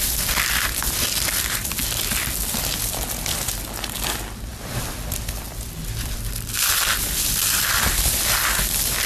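Dry, crispy shredded soap crunching and crinkling as hands squeeze and crumble it, in a run of separate crunches. It goes quieter for about two seconds in the middle, then loud crunches start again about seven seconds in.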